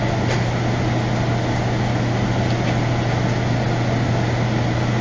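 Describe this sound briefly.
Electric soldering gun switched on and heating a solder joint, giving a steady low electrical hum with a hiss underneath.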